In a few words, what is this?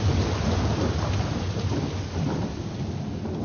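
thunderstorm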